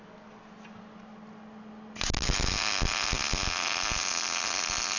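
Low steady hum, then about two seconds in an electric welding arc strikes and runs with a loud, continuous crackling. It is a bead being laid to weld a control arm bracket onto a Dana 60 axle housing.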